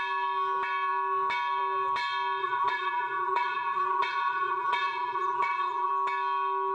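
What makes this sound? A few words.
bell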